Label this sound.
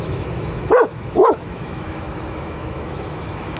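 dog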